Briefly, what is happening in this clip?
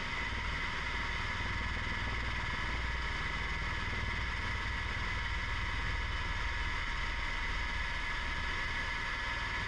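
Helicopter turbine whine over a low rotor rumble, heard from inside the cabin as the helicopter comes in to land.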